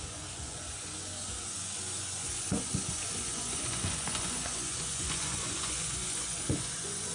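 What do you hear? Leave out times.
Boiled dumplings being strained.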